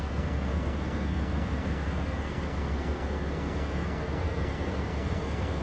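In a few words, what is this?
bus engine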